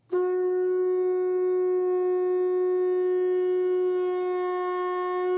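One loud, long blown note at a single steady pitch, rich in overtones. It starts just after the beginning and is held without wavering.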